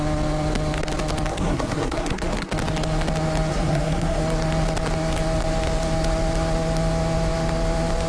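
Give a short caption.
Benelli 300 motorcycle with an aftermarket SC Project exhaust pulling hard under acceleration, its engine note climbing gradually through the gears.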